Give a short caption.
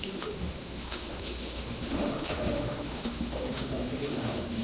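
A bare hand squeezing and mixing water-soaked rice (panta bhaat) with dried chili flakes in a bowl: wet squelching and sloshing, with irregular sharp little clicks throughout.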